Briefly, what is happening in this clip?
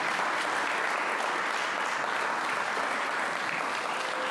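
Room full of guests applauding after a toast.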